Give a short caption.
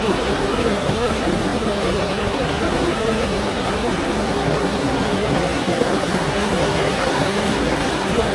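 Mountain stream water rushing steadily over rocks.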